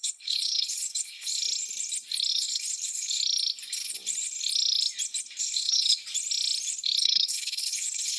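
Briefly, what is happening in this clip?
Dense, steady high-pitched insect buzz of a forest chorus, with short high calls repeating irregularly over it.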